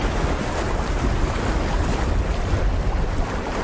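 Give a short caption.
Shallow river water rushing over rocks, heard close to the water, with wind buffeting the microphone.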